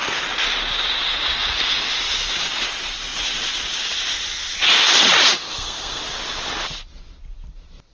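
Firework rocket's fuse sizzling steadily for about five seconds, then the rocket motor firing with a loud whoosh lasting under a second, followed by a softer hiss that dies away.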